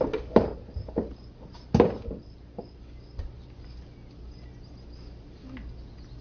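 Scattered light clicks and knocks of plates, cutlery and mussel shells being handled while eating, the loudest about two seconds in, over a low steady rumble.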